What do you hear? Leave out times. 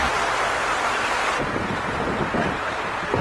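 Passenger boat's engine running with a steady low hum under wind and water noise, with passengers talking in the background. The sound changes abruptly a few times where the recording is cut.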